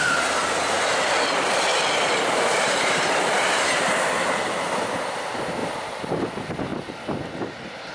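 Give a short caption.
A VIA Rail passenger train, a P42 diesel locomotive hauling four LRC cars, passes at speed with a loud rush and clatter of wheels on rails.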